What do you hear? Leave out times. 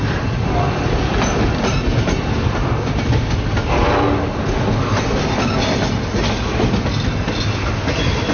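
Loaded double-stack intermodal well cars rolling past close by. Their steel wheels run over the rails with a steady rumble and a continual clickety-clack of clicks.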